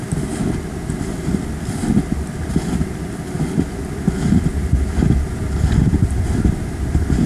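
Wind buffeting the microphone as a low, uneven rumble, with the faint crunch of footsteps in snow at a walking pace.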